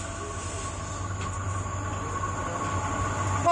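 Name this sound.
passing train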